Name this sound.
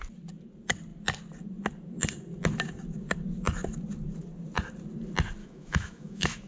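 saw and logs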